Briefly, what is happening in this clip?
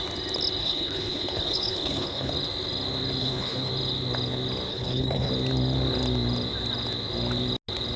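Night insects chirring in one steady, continuous high trill, with scattered faint clicks and rustles.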